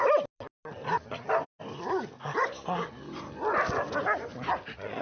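Several dogs barking and yipping, with many short barks coming close together.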